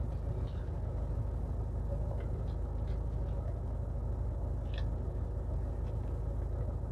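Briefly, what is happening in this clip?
Cabin noise of a diesel MG Hector on the move: a steady low rumble of engine and road, with a few faint ticks.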